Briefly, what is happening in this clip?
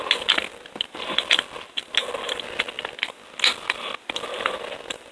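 Handling noise close to the microphone: scattered clicks, scrapes and rustling.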